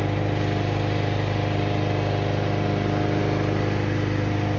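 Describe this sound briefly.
Lawn mower engine running at a steady speed, close by, with a constant low hum and no change in pitch.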